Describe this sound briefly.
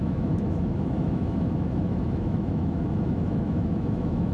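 Steady cabin noise of an Airbus A320-214 descending on approach with flaps extended: a loud, even rumble of airflow and its CFM56-5B engines, with faint steady tones above it.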